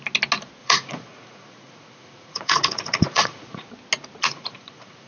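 Keystrokes on a computer keyboard, typed in bursts: a quick flurry in the first second, a pause, a rapid run around the middle, then a few scattered single keys near the end.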